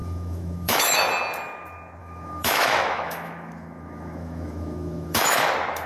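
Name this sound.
pistol gunshots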